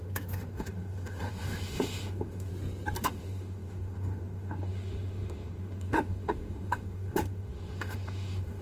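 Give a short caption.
Scattered light clicks and taps from a tape measure and pencil being handled on a stainless steel plate while it is marked up for drilling, over a steady low hum.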